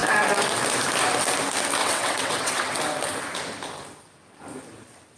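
Audience clapping, a dense patter of many hands that fades out about three and a half seconds in.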